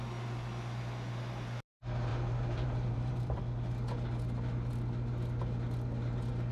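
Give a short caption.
Steady low hum of running air-conditioning equipment, with scattered light clicks from a ratchet wrench turning the brass service-valve stem on a new condenser to open it.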